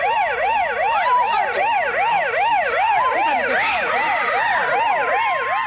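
Emergency vehicle sirens. One siren sweeps rapidly up and down about three times a second, and a second siren's steady tone joins it in the second half.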